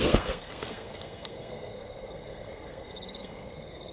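Steady evening chorus of crickets: a high, continuous trilling with a faster pulsing stretch a little past the middle. A short, louder burst of low sounds comes right at the start.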